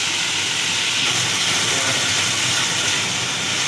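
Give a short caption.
Diced carrot, onion and garlic sizzling steadily in hot oil in a frying pan as they are stirred with a silicone spatula, with the carrots softening as they cook.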